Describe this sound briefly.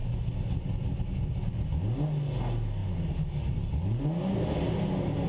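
Holden VT Commodore saloon car's V6 engine, heard from inside the cabin: idling with repeated short throttle blips while held on the starting grid.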